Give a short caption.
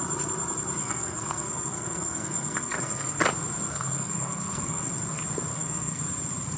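Steady high-pitched drone of insects.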